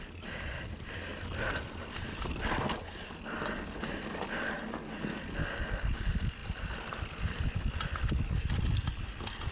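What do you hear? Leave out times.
Mountain bike riding a dirt trail: the tyres rolling over dirt and rocks and the bike rattling over bumps, with many short clicks.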